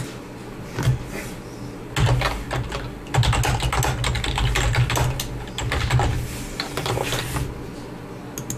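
Typing on a computer keyboard: a few scattered key clicks, then a steady run of keystrokes from about two seconds in until near the end.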